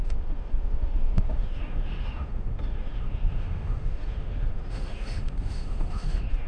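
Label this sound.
bird flock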